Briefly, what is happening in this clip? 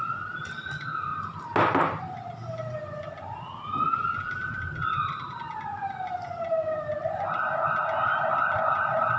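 A siren wailing in slow rises and falls.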